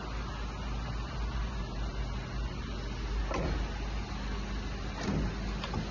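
Steady low rumble and hum, broken in the second half by two sharp knocks about two seconds apart, then a softer one.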